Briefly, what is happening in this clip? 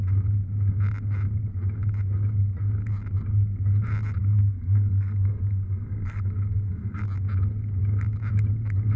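A mountain bike being ridden on gravel and dirt trail: tyres crunching over loose stones and the bike rattling, over a steady wind rumble on the microphone.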